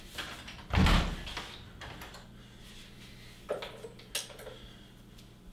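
An interior door pushed shut with a single heavy thud about half a second in. Later, two small clicks of a floor lamp's switch as the lamp is turned off.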